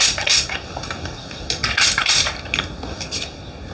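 Short hisses of hairspray spritzed from a pump spray bottle: a few quick sprays in the first second, then two more about two seconds in.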